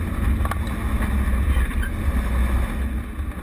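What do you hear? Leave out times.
Off-road vehicle's engine running as it drives over a rough track, its note rising and falling with the throttle, under a heavy low rumble, with a few sharp knocks.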